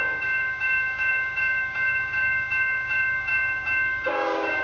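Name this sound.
train horn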